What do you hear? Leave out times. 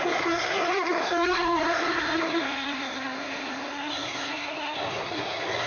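Racing model tunnel boats running flat out, their small two-stroke engines making a high, steady whine whose pitch wavers as the boats pass and turn.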